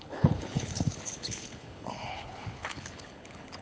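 Light knocks and clicks of fishing rods and lures being handled on a boat deck, mostly in the first second or so, with a few fainter rattles after.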